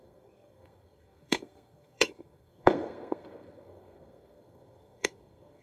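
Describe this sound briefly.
Cleaver striking a wooden chopping board as garlic cloves are crushed and chopped.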